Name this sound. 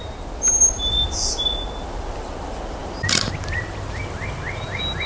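camera shutter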